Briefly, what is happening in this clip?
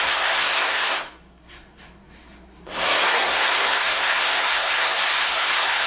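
Sharpening stone being lapped flat on a sheet of plate glass with loose silicon carbide grit: a steady, loud gritty scraping.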